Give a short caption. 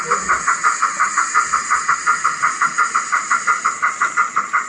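The DCC sound decoder in a model BR Standard Class 9F steam locomotive plays steam exhaust chuffs at a quick, even beat through its small speaker.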